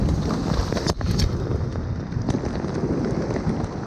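Aftermath of a large tannerite explosion in a beaver dam: a heavy rumble fading slowly as mud, rocks and wood rain down, broken by sharp cracks and thuds, the loudest about a second in.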